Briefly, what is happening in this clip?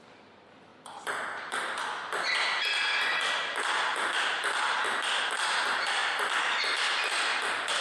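Table tennis ball being hit back and forth.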